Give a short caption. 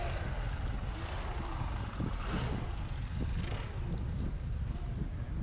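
Travelling noise of a slow vehicle moving along a brick-paved street: a steady low rumble of wind on the microphone and tyres rolling.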